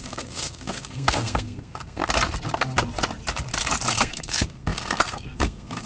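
Plastic trading-card pack wrapper crinkling and crackling in gloved hands, with cards rustling and clicking against each other as they are pulled out and handled; irregular, close crackles and snaps throughout.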